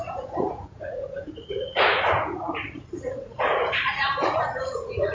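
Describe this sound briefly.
Pool shot on a 9-ball table.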